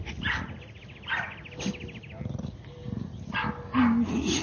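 A heavyset dog rolling on its back in the grass, giving several short rough grunts and snorts, with a rasping snort about one and a half seconds in.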